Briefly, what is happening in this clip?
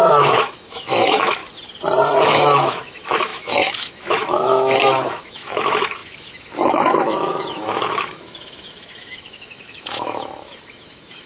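Male lion roaring while lying down.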